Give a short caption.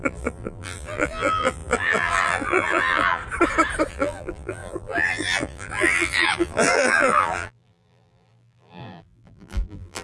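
Frantic yelling and shrieking in fright, many short cries in quick succession.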